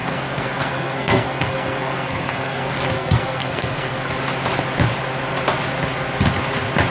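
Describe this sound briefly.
Bread dough being kneaded by hand in a plastic bowl: irregular soft knocks and thumps as the dough is pressed and turned against the bowl, over a steady background hum.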